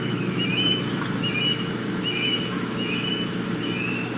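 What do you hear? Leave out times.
Osprey calling.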